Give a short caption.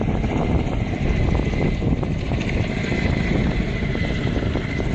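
Firefighting helicopter with a water bucket slung below, flying overhead: a steady rotor chop with a high whine, its tones drifting slowly in pitch as it moves.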